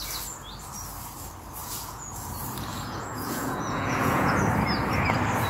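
Small birds chirping now and then over outdoor background noise, with the rushing noise of road traffic swelling from about halfway through as a vehicle passes on a nearby road.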